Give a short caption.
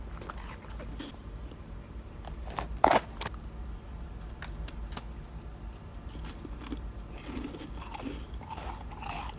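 Powdery chunks of freezer frost being bitten and chewed, soft crunches scattered throughout.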